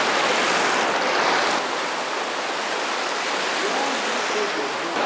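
Surf breaking and washing onto a beach: a steady rushing hiss of waves, which changes abruptly about two seconds in.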